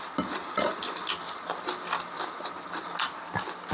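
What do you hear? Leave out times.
Close-up mouth sounds of a person chewing beef tripe and rice: many irregular wet smacks and clicks, with a few sharper crunches.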